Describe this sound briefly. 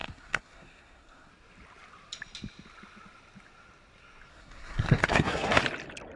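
Muffled underwater sound in a swimming pool.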